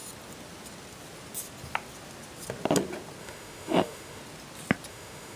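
Handling of an opened foil blind-box bag and vinyl toy figures on a wooden table: a few short crinkles and taps about a second apart, ending in two sharp clicks.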